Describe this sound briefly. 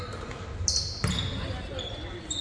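Pickup basketball game play on a hardwood gym floor: the ball bouncing, repeated thuds of footfalls, short high sneaker squeaks and players' voices, all echoing in a large hall.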